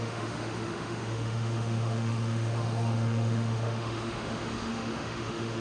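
R160 subway car standing in the station with its doors open, its air-conditioning and auxiliary equipment giving a loud, steady low hum with a fainter higher tone that comes and goes.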